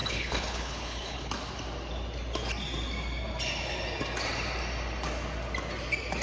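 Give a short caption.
Badminton rackets striking a shuttlecock in a doubles rally: sharp, irregularly spaced cracks, several in quick succession. Court shoes squeak against the court mat, over the din of a busy hall.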